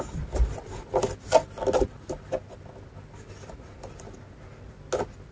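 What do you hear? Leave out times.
Crochet hook pulling thick Egyptian macramé cord through stitches: soft, irregular rubbing and scraping strokes of cord against cord and hook.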